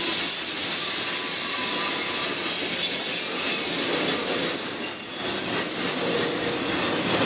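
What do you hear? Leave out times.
Freight train cars rolling past, steel wheels on the rails, with a steady high-pitched wheel squeal.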